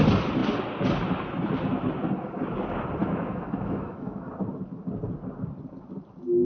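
A thunderclap rolling away into a long rumble that fades slowly over several seconds. Near the end, low ringing tones like a gong or bells start up.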